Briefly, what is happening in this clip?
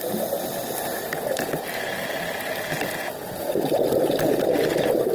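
Scuba diver breathing through a regulator, underwater: a short hiss on each inhale.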